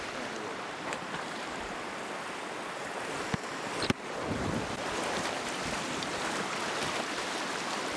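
Steady rush of whitewater river rapids around an inflatable raft. About three and a half seconds in it changes abruptly to a slightly louder, fuller rush.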